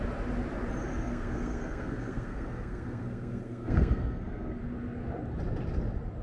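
Montreal metro train running through a tunnel on its rubber tyres: a steady rumble with a faint steady hum, and a single knock about three and a half seconds in.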